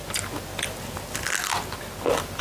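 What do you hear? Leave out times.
Raw green vegetable stems being stripped of their leaves and eaten raw, close to the microphone.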